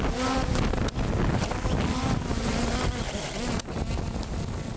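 Roman candles mounted on a DJI Phantom 2 quadcopter firing: a loud rushing hiss that starts abruptly, with sharp cracks about a second in and again later, over the drone's propellers whining and wavering in pitch.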